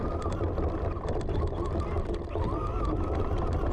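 Traxxas electric RC truck driving through snow, heard from a camera mounted on the truck: the motor and gear whine rises and falls with the throttle over a heavy low rumble, with many small clicks and knocks from the bouncing chassis.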